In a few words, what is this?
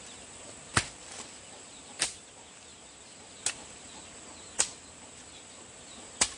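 knocking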